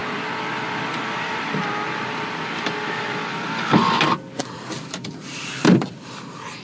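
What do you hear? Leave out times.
A 1999 Volvo S80's electric window motor runs with a steady whine as the glass moves.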